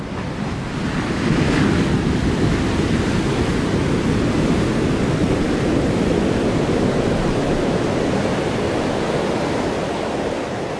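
Ocean waves breaking on a sandy beach. A wave crashes about a second in, then the surf washes in a steady rush that fades away near the end.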